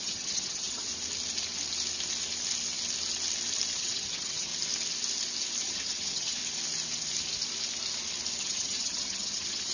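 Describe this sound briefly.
Sardines shallow-frying in hot oil in a wok, a steady high sizzling hiss that holds unchanged throughout.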